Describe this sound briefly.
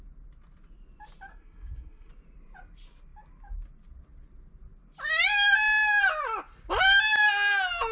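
Cat yowling during mating.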